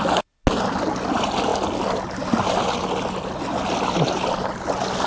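Water splashing and rushing steadily as a small boat is paddled, with a brief dropout about half a second in.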